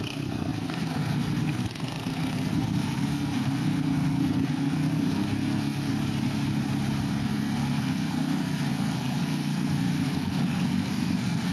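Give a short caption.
ATV engines revving through deep mud and water, the pitch climbing and dropping again and again as the riders work the throttle.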